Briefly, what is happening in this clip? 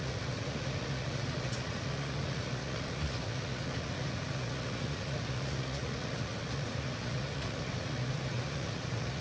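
Air conditioner running: a steady hum with an even hiss over it, into which the owner says the power inverter probably adds some noise.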